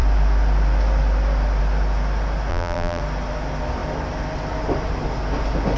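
Electric commuter train, a converted ex-Tokyu car, pulling away from a station, heard from inside the carriage: a steady low rumble with a faint motor tone that dips a little partway through and builds again as it gathers speed.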